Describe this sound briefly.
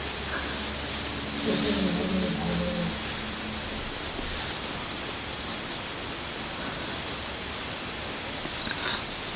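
Crickets chirping: a quiet, steady, high, fast-pulsing trill.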